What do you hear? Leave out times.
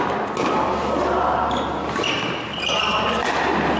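Badminton doubles rally in a large hall.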